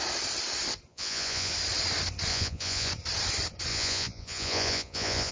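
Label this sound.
spray paint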